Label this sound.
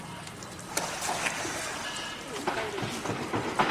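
water splashing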